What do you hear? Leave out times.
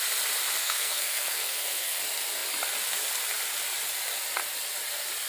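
Steady sizzle and hiss of freshly washed, still-wet yardlong beans frying in hot coconut oil in a frying pan.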